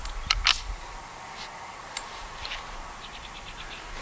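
Metal clicks from a Ruger 10/22 rifle's action being worked as it is loaded: two sharp clicks about a fifth of a second apart, the second much louder, then a few faint clicks and light ticks as the rifle is handled.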